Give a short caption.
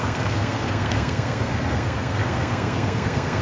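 Steady rush of a fast-flowing, riffled trout stream around wading anglers' legs.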